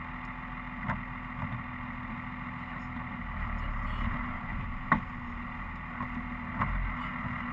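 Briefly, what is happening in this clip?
Steady running drone of a Dodge pickup's Cummins turbo-diesel inline-six while driving.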